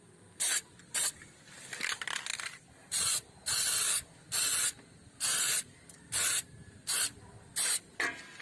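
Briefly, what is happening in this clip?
Aerosol spray-paint can hissing in many short bursts.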